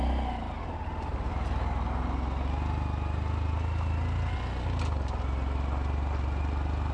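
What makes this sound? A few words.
motorcycle engine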